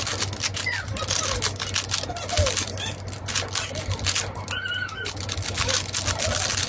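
Plastic 3x3 puzzle cube without magnets being turned quickly in a speed solve: rapid, irregular clicking and clacking of the layers as they are flicked round.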